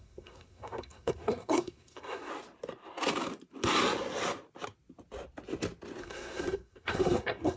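A small blade slitting the tape seal on a corrugated cardboard mailer box, with cardboard scraping and rubbing as the box is handled and opened: a series of short scrapes and rasps.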